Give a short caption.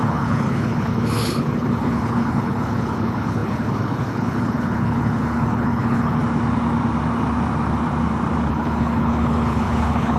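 Rolling noise of an electric scooter ride over rough asphalt.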